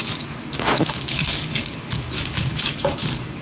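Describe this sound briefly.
Stone roller of a hand grinding stone rolled and pressed over a wet paste of ground chilli and fresh tomato on the stone slab: irregular wet crushing and scraping strokes.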